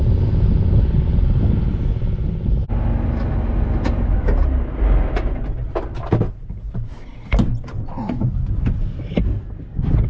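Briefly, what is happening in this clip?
John Deere 8530 tractor's six-cylinder diesel engine running steadily as it pulls an implement across a plowed field.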